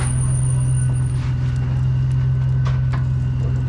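A steady low mechanical hum, like a motor or engine running, with a few faint clicks and taps.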